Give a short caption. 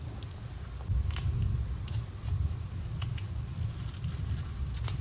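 Close handling of a roll of washi tape: scattered small clicks and crackles.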